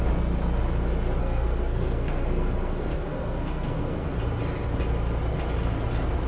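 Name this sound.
floor machine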